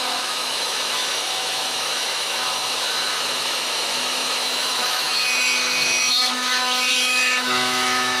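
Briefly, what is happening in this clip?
Hitachi plunge router running at speed, its high-speed-steel wood router cutter milling a slot in a 5 mm aluminium strip. It is a steady high whine over a low hum, and the tone turns harsher and shifts in a few stretches as the metal is fed past the cutter.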